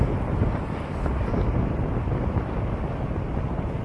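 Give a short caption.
Wind buffeting the microphone of a camera riding on a moving bicycle: a steady, loud, low rumble.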